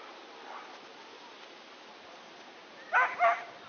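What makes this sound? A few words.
dog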